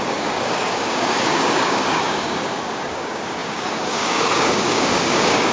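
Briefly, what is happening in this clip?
Ocean surf washing up a sandy beach.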